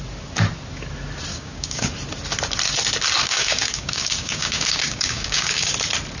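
A trading-card pack's wrapper being crinkled and torn open, a dense run of crackling that starts about two and a half seconds in, after a single sharp knock about half a second in. The packet is tough to tear open.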